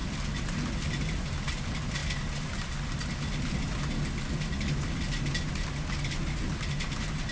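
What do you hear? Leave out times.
Steady rain falling, an even hiss over a constant low rumble.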